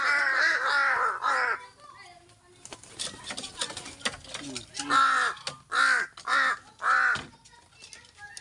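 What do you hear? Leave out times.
Pet crows cawing loudly in repeated bouts of harsh calls.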